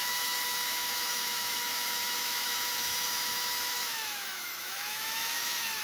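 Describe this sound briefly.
Electric drill spinning a Mopar 318 oil pump drive shaft while steel wool is pressed against it to polish out scoring: a steady high motor whine.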